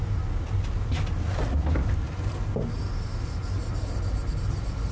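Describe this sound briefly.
A stylus on an interactive whiteboard.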